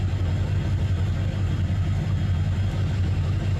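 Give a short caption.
Diesel generator set in an Indian Railways LHB luggage-brake-and-generator power car, running with a loud steady low hum as the express train draws in and comes to a stand.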